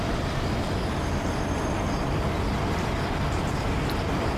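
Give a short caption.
E.405 electric locomotive with a freight train of empty car-carrier wagons approaching, a steady rumble growing slowly louder.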